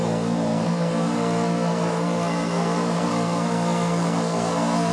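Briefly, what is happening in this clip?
Chevrolet square-body pickup's engine held at high, steady revs under full load while pulling a weight sled.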